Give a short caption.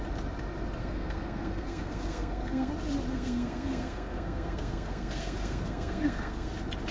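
Steady drone of an idling car engine heard from inside the closed cabin, with faint voices murmuring now and then.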